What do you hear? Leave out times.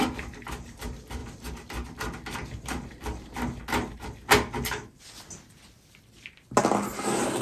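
Screwdriver backing out motherboard mounting screws in a steel PC case: a quick run of small clicks and scrapes.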